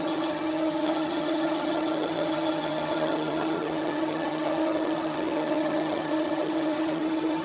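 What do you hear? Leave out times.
Doosan G220 CNC lathe running, its spindle turning the empty chuck: a steady machine hum with a strong even tone and fainter higher tones.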